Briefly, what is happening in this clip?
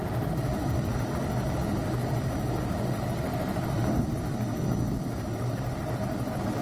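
Helicopter in flight, heard from inside the cabin: steady engine and rotor noise with a fast low thrum from the rotor blades.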